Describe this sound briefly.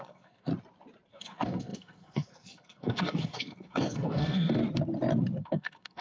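Plastic clicks, knocks and rattles of a camera mount being handled and adjusted right at the microphone.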